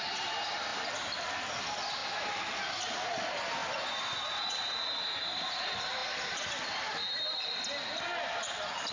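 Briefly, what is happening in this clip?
Indoor basketball gym ambience in a large sports hall: many voices chattering at once, basketballs bouncing, and high squeaks that come and go.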